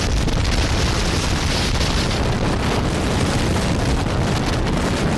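Storm wind of about 70 knots blasting straight onto a cell phone's microphone: a loud, continuous rush with heavy low buffeting that never lets up.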